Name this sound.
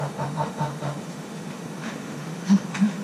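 goat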